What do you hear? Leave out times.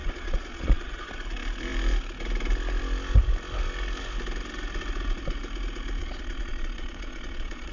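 Dirt bike engine running at low trail speed, its pitch rising and falling as the throttle is worked over a rough forest trail. Low rumble throughout and a few sharp knocks from the bike going over rocks and roots.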